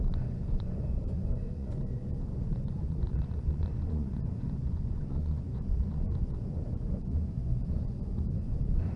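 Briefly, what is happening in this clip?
Passenger train running, heard from inside a compartment car: a steady low rumble of wheels on rails, with faint clicks now and then.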